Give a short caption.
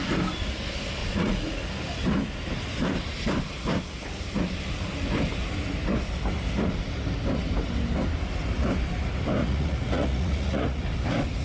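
Steam locomotive pulling away with a train of coaches.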